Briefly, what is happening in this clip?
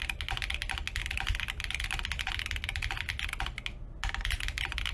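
Continuous fast typing on a QK100 mechanical keyboard with QK1 switches and double-shot PBT keycaps, built on a carbon fiber plate with no foams: a dense stream of key clacks, broken by a few brief pauses.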